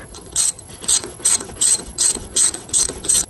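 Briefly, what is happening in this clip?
Hand socket ratchet clicking in short strokes as it tightens a worm-drive hose clamp on a hydraulic hose fitting.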